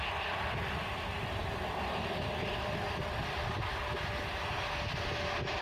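Airbus A330-243 airliner's Rolls-Royce Trent 700 jet engines running as it rolls out along the runway after touchdown, a steady rushing jet noise with a faint steady tone. It grows louder and gustier in the last couple of seconds.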